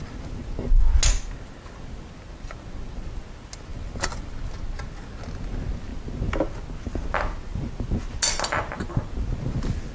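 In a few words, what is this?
metal tools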